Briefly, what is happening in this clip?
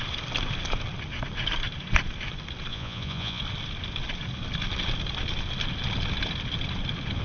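Mountain bike riding fast over a dirt forest trail: a steady low rumble from the tyres and riding, broken by frequent sharp rattles and knocks as the bike hits bumps.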